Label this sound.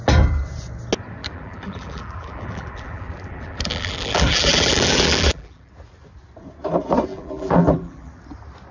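impact driver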